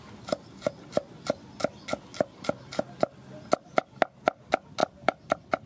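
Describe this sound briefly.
Cleaver chopping peeled garlic cloves on a thick round wooden chopping block.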